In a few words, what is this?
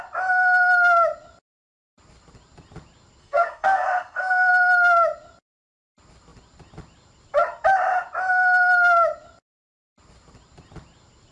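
duck; rooster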